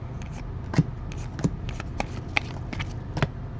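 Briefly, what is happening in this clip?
Trading cards being handled and flipped through by hand: scattered light clicks and rustles as the cards are slid and moved, over a steady low hum.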